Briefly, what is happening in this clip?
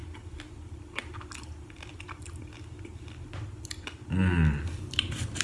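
Biting into and chewing a mint ice cream bar with a crisp chocolate coating, the shell crunching in faint scattered cracks.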